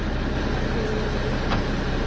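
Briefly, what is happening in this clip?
Small harbour boat's motor running steadily under way, a constant low drone with water and wind noise over it.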